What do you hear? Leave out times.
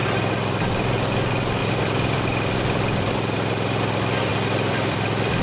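Small gasoline engine on a floating gold dredge running steadily at one speed, driving the dredge's pump, over the rush of river water.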